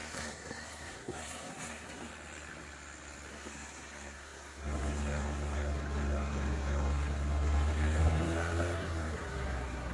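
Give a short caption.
Tractor diesel engine working hard under load, towing a truck out of deep mud.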